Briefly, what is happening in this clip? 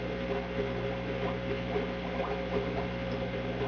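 A steady low electrical hum, with faint small clicks and crackles scattered throughout.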